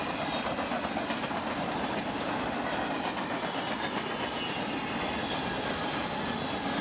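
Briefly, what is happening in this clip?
Freight cars (autoracks and covered hoppers) rolling past close by: a loud, steady rush of steel wheels on rail with constant clattering clicks, and a faint squeal from the wheels at times.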